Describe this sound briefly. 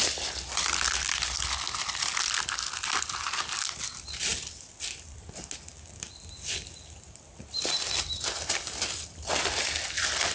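Irregular rustling, crinkling and crunching from something being handled, coming in uneven bursts with short pauses.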